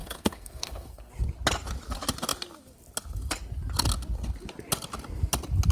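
Ice axe picks and crampon front points striking and biting into waterfall ice as a climber moves up: a string of sharp, irregular strikes with crunching ice.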